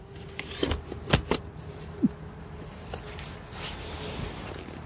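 Handling noise as the camera is lifted and repositioned: three sharp knocks and clicks a little after the first second, a short squeak, then soft rustling, under a faint steady hum.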